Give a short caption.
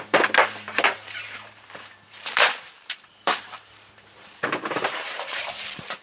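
Hockey shots.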